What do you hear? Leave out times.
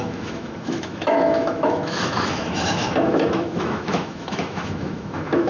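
Steel cotter pin being worked out of the auger pin on a Honda HSS1332 snowblower with a hand tool: scattered metal scrapes and clicks.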